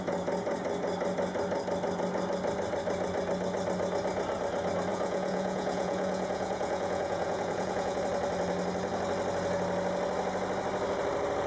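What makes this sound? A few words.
diesel engine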